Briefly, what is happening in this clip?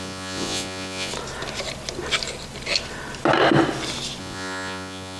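Small clicks and scrapes of a screwdriver working a brush cap on a circular saw's motor housing.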